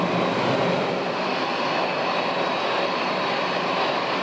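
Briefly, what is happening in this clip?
Boeing 767-300's twin jet engines running at idle, a loud steady whine and rush.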